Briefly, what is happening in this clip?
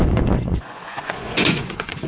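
Skateboard wheels rolling on concrete.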